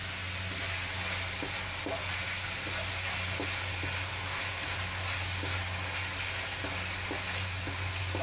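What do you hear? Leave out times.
Fish, carrots and ketchup sauce sizzling in a metal wok, with a steady hiss and a low hum underneath.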